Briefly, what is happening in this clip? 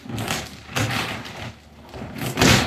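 Cardboard shipping box being opened, its flaps knocking and scraping.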